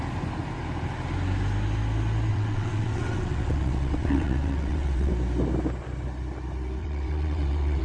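Diesel engine of a Caterpillar 966H wheel loader running as the machine drives over gravel: a steady low drone that grows louder about one and a half seconds in.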